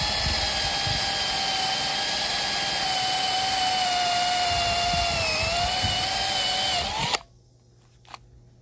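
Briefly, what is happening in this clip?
Milwaukee cordless drill with a metal-cutting twist bit drilling the head off a rivet in a steel door-hinge plate.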